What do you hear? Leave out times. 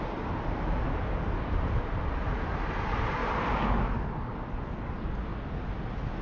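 Road traffic.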